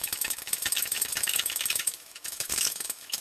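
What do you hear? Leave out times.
Engine hoist lifting the engine out of the car on its chain: fast metallic clicking and rattling from the hoist and chain.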